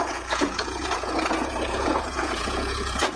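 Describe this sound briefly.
Broken rocks clattering and scraping as a backhoe loader's bucket tips them into a steel truck body.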